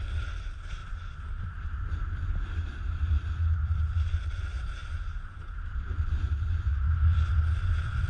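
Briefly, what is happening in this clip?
Wind buffeting the microphone of a pole-mounted action camera during a snowboard run down a groomed piste: a low rumble that swells and eases, with a steady high whistle-like hum throughout and the hiss of the board on the snow.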